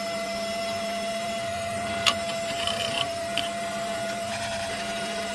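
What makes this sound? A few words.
electric motor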